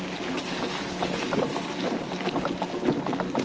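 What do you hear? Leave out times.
Electric mobility scooter running along a trail: a steady motor hum with irregular clicks and knocks from rolling over bumps.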